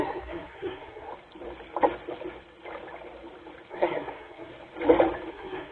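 Water splashing against the hull of a Goat Island Skiff sailing dinghy under way through choppy water, with louder splashes about every second or two as it meets the waves.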